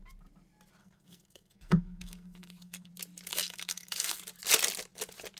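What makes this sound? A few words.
card pack wrapper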